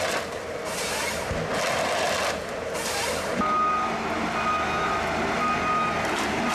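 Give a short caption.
Eco Log 560F wheeled harvester running under load, engine and hydraulics working, with a few loud rushes of noise as the head handles the stem.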